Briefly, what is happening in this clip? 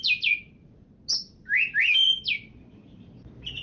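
White-rumped shama singing loudly in bursts of varied phrases: rapid rising whistles and sharp chips.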